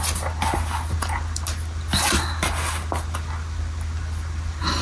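Linen-cardstock tarot cards being leafed through in the hand: faint slides and soft clicks of the cards, a little louder about two seconds in, over a low steady hum.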